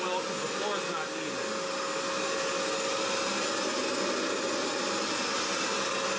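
Hoover FloorMate Edge wet floor cleaner running as it scrubs tile: a steady motor and suction drone with a constant hum.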